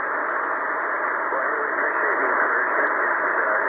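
Tecsun PL-880 shortwave receiver in lower sideband on the 40-metre amateur band, its speaker giving loud, steady band noise. A weak station's voice is buried in the noise, faintly heard from about halfway in.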